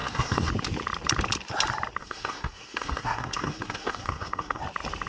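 Mountain bike descending a dry, rocky dirt trail: tyres rumbling and crunching over dirt and stones, with rapid clicking and rattling from the bike and a low rush of wind on the microphone.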